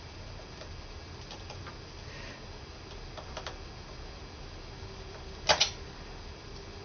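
Small metal clicks and light scratchy ticks of a small screwdriver and screws working on a MacBook Pro's metal bottom cover as the screws are set and turned. The loudest is a sharp double click a little before six seconds in.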